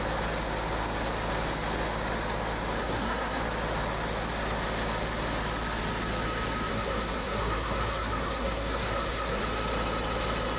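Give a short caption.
Fiat 640 tractor's four-cylinder diesel engine running steadily at a constant speed.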